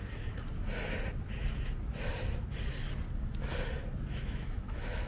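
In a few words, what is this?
breathing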